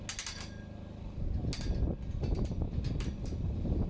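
A series of sharp, irregular metallic knocks and clanks, typical of hammering and knocking together steel greenhouse truss parts, some strikes briefly ringing. A low steady rumble runs underneath.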